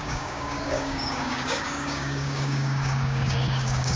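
A black Labrador whining low and steadily with a ball in its mouth, getting louder about halfway through.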